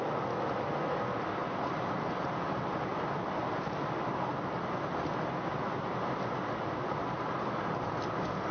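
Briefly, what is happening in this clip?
Steady road and engine noise inside a moving emergency-response vehicle.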